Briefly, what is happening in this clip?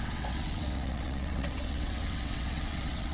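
Kubota B2420 compact tractor's small three-cylinder diesel engine running steadily at an even, unchanging speed.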